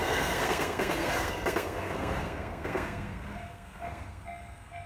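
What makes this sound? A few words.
railway crossing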